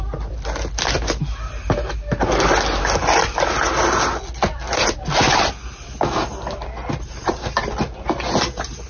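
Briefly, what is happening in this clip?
A cardboard subscription box being opened by hand: tearing, scraping and rustling of cardboard and packing.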